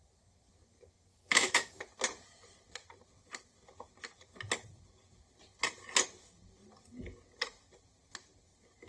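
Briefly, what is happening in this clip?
Irregular plastic clicks, taps and rattles from the old 'Run Yourself Ragged' plastic toy being handled and tried out after reassembly.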